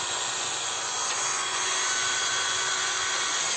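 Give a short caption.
Electric drill boring into a steel tractor frame rail, its motor whine sagging in pitch as the bit bites under pressure and climbing back as the load eases, several times over.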